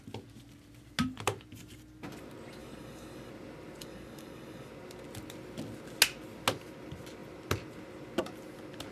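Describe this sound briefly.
Plastic trading-card holders clicking and clacking as they are handled and set down on a table, in scattered sharp taps.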